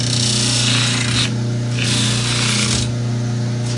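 Rubber recoil pad being ground on the spinning wheel of a Baldor bench grinder: two stretches of rasping grinding, each about a second to a second and a half long, as the pad is pressed to the wheel, over the steady hum of the running motor.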